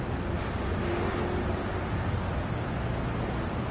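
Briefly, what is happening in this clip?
Steady road traffic noise.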